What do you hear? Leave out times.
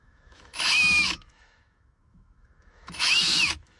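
Power drill with a 3 mm metal bit boring a series of small holes for a makeshift strum box on a bilge pump inlet.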